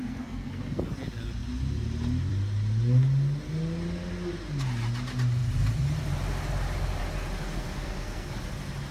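Off-road 4x4's engine revving as it crawls over boulders. The revs climb, drop back and climb again, over a steady low rumble.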